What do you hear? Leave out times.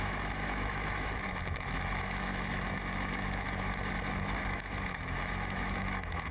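Quad (ATV) engine running while riding over rough tracks, its pitch stepping up and down several times as the throttle and speed change.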